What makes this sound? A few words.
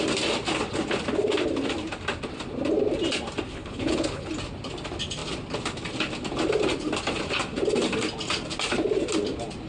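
pigeon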